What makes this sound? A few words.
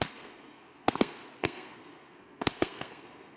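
fireworks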